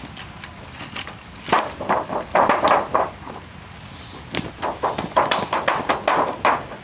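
A freshly speared carp thrashing on concrete and mud, its body slapping and knocking against the ground in two flurries of quick slaps, about one and a half seconds in and again about four and a half seconds in.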